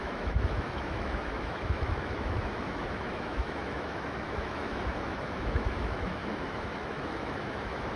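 Steady rush of a shallow river running over rocks, an even hiss with no letup, with a few low bumps close to the microphone.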